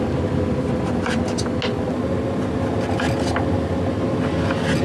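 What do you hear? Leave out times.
Chef's knife slicing a raw potato on an end-grain wooden cutting board: short, irregular knocks as the blade goes through and meets the board, about eight in all.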